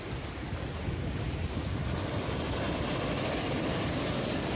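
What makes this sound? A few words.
ocean waves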